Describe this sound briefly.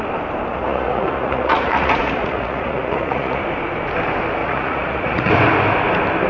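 Steady running noise of a moving train heard from inside the carriage.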